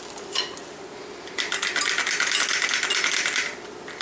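A rapid run of light plastic clicks and scrapes for about two seconds from a plastic ice cream scoop as it is worked through a ball of mashed potato and its release mechanism is worked.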